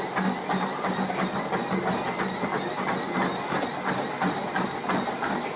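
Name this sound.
treadmill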